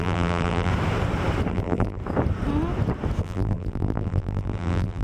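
Wind buffeting the microphone: a heavy, rumbling rush of noise that eases a little after about two seconds.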